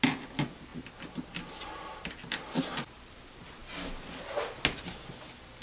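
Irregular light clicks and taps as thin metal push rods and small hardware are picked up and handled on a workbench board.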